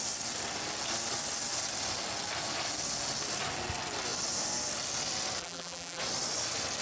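Outdoor city ambience: steady distant traffic noise, with a high hiss that swells and fades every couple of seconds.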